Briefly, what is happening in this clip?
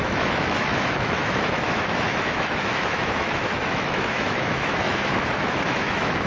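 Steady rush of wind over the microphone of a camera riding on a moving motorcycle, with road noise mixed in and no clear engine note.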